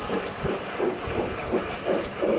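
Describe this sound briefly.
A garden-scale model steam locomotive approaches out of sight.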